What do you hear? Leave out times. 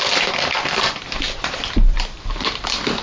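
Plastic packaging crinkling and rustling, with many small irregular clicks and taps as a transducer skin fitting is unpacked and handled.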